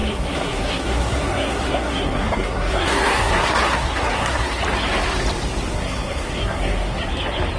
Birds singing, Chicken sounds, Small fishing port, Small beach, Waves and tides
Zoom H2n MS+XY